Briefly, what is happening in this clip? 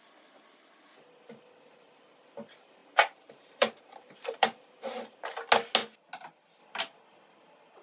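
A run of sharp knocks and clatters as heavy objects, a tool case and old flat irons, are set down on an MDF board used as a glue-up weight.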